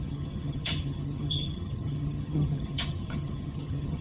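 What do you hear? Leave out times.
Close-up eating sounds: a scattering of short, sharp clicks and smacks from chewing and from fingers picking at shellfish, over a steady low hum.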